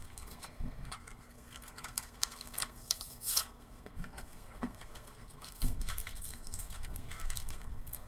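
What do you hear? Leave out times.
Small screwdriver clicking and scraping against a plush toy's plastic battery sound box while button batteries are pried out, with paper crinkling.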